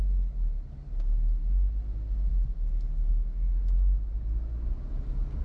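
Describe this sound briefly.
Steady low rumble inside a Jeep Wrangler's cabin as it drives slowly: engine and road noise.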